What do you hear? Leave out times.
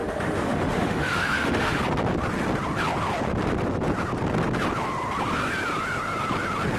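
Steady loud noise with wind on the microphone.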